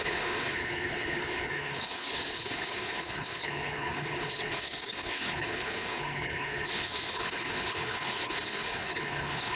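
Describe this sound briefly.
Sandpaper held by hand hissing against a willow vase spinning on a wood lathe. The hiss breaks off for several short moments where the paper is lifted from the wood. A steady hum from the running lathe lies underneath.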